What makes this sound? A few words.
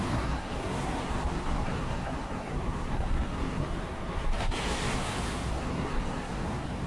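ocean surf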